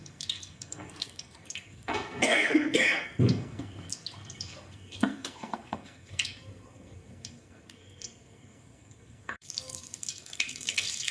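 Cooking oil poured from a plastic bottle into an aluminium kadai, with several louder knocks and noises about two and a half to three and a half seconds in. Near the end a dense crackling hiss starts suddenly, as the oil in the pan heats on the gas flame.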